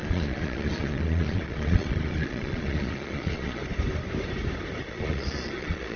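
Freight train of tank wagons rolling past, a steady low rumble of steel wheels on the rails.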